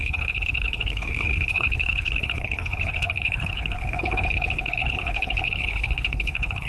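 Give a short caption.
A chorus of boreal chorus frogs calling.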